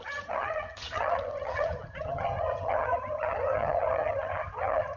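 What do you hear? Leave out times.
A pack of rabbit hounds baying without a break, several dogs' voices overlapping, as they run a rabbit's track through heavy cover.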